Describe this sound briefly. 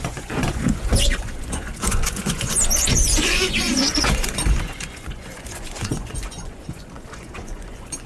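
A lobster pot being hauled aboard a small boat by hand.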